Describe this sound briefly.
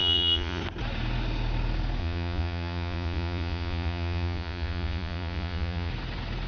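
Heavy diesel engines running steadily: the Mahindra 575 DI tractor's four-cylinder engine and a JCB 3DX backhoe loader at work.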